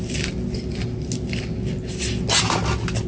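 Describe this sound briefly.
A person chewing a mouthful of lettuce-wrapped food close to the microphone: scattered wet mouth clicks and smacks throughout, over a steady low hum.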